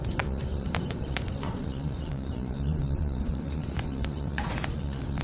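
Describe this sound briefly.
Outdoor ambience.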